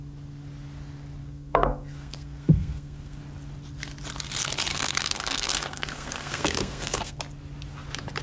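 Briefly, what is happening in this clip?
Silicone spatula spreading thick chocolate batter in a parchment-lined square metal baking pan: irregular scraping and parchment paper crinkling, with a few sharp taps.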